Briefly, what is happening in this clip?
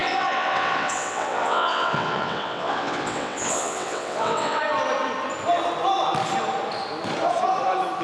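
Live sound of a futsal game in an echoing sports hall: players' shouts and calls mixed with sharp kicks and bounces of the ball on the hard floor.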